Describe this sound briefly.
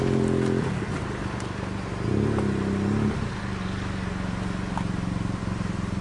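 Car engine running.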